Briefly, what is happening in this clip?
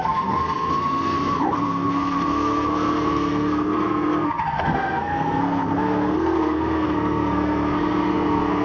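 Fox-body Mustang's 5.0 V8 at high revs while drifting, heard from inside the car, with tyres squealing continuously. The engine note drops sharply and climbs back several times as the revs are let off and picked up again.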